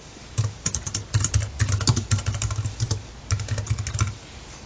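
Typing on a computer keyboard: a quick, uneven run of key clicks starting about half a second in and stopping near the end.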